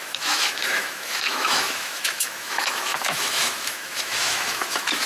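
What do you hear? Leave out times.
Scattered light clicks and taps with faint rustling: handling noise from touching and moving things inside a car's cabin.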